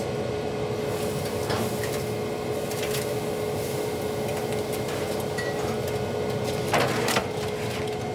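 Weber SmokeFire pellet grill running at 275°F with a steady fan hum and a thin steady whine. Light knocks come from handling meat on the grate, and a louder clatter comes about seven seconds in.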